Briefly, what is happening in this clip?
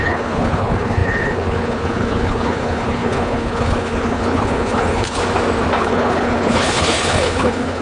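Volvo EC210 excavator's diesel engine running steadily under hydraulic load as its LogMax 7000XT harvester head feeds and delimbs eucalyptus stems, with scattered cracks and knocks.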